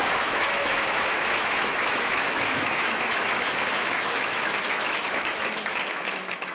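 Audience applauding, loud and steady, with a short cheer rising at the start; the clapping dies away near the end.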